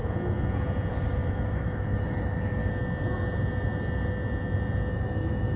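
Steady hum with a low rumble underneath and a faint, even high tone, unchanging throughout.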